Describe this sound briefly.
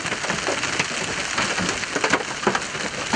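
Large hail, stones two to three inches across, pelting down heavily in a dense, continuous clatter of hits, with a few low rumbles mixed in.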